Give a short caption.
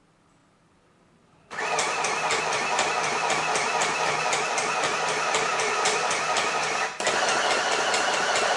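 UKICRA UFR-727 household sewing machine sewing at high speed: its motor running and needle stitching in a rapid, even rhythm.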